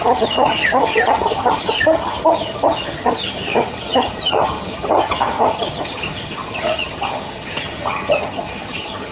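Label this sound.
chicken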